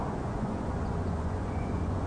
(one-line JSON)
{"title": "Glorieta, NM, so called USA - GLORIETA more fresh july", "date": "2018-07-01 10:44:00", "latitude": "35.57", "longitude": "-105.76", "altitude": "2253", "timezone": "America/Denver"}